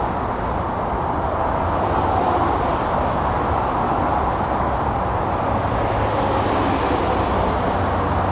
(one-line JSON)
{"title": "中山高速公路, Hukou Township - Insects and traffic sound", "date": "2017-08-12 17:13:00", "description": "Insects, Traffic sound, Next to the highway, Zoom H2n MS+XY", "latitude": "24.88", "longitude": "121.06", "altitude": "127", "timezone": "Asia/Taipei"}